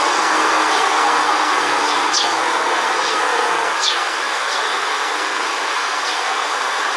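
Eurasian tree sparrows giving short, high, falling chirps, about ten scattered through, the loudest about two and a half seconds in, over a steady background drone.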